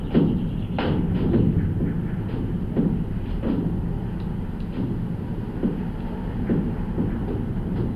Antakalnis, Lithuania, the hangar
windy day, little aeroport: contact microphones and geophone placed on metallic hangar